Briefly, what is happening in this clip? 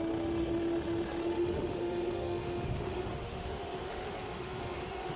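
McDonnell Douglas MD-11 freighter's three turbofan engines.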